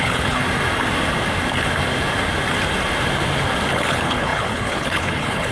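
Steady rush of ocean water and breaking surf, with wind buffeting the microphone.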